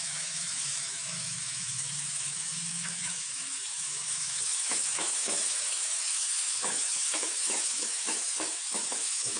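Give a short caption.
Chopped onion sizzling loudly in hot oil in a steel kadhai, the sizzle slowly dying down as the onion cooks.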